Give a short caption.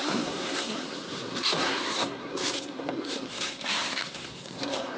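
Clear plastic film crinkling and rustling as it is peeled and smoothed over a sheet of raw green silicone rubber, with irregular crackles. A steady machine hum runs underneath.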